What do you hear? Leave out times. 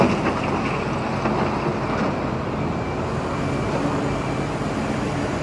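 CAT 320D excavator's diesel engine running under hydraulic load while it digs, with a few loud scrapes and crunches of the bucket in stony ground.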